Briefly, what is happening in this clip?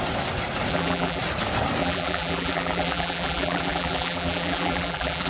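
Roller ice-cream machine running with a steady mechanical noise as its large chilled steel drum turns, freezing a layer of fruit ice-cream mix spread over it with a foil pad.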